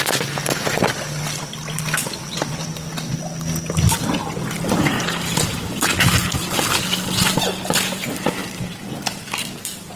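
Dairy cattle at a shed's feed rail: scattered knocks and clicks as they feed and move. A low steady hum runs underneath.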